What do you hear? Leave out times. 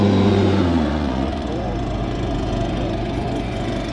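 Gas backpack leaf blower engine dropping toward idle.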